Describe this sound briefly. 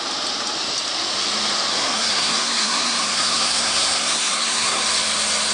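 Fendt 936 Vario and Fendt 714 Vario tractors running hard under heavy pulling load, the 714 hitched by chain in front of the 936 to help draw a Panter deep plough through the soil. The engine noise swells and fades as the machines move past.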